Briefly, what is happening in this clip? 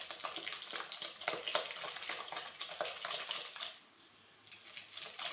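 Small metal coil whisk beating egg mixture in a glass bowl: quick clicking and scraping strokes against the glass.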